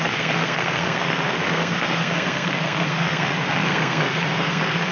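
Steady rain falling onto an umbrella held just overhead. It makes an even, continuous rush with no breaks.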